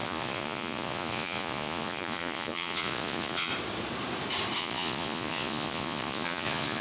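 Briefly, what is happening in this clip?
Scattered clinks and scrapes of metal utensils against dishes and containers over steady kitchen background noise, as an ice cream scoop and a spoon are worked.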